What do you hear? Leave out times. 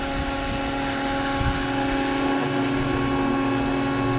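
Radio-controlled scale helicopter in flight.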